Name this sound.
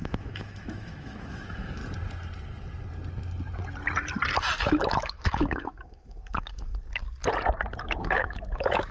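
water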